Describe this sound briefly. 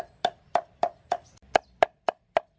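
A steel cleaver chopping soaked dried red peppers on a thick wooden chopping board.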